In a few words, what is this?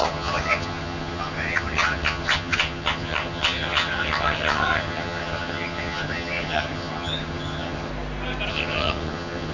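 cricket bat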